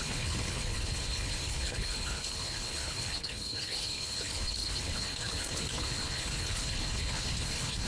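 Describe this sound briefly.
Steady hiss of a pot cooking on an induction hob, with a few faint high tones and scattered light clicks and knocks of utensils.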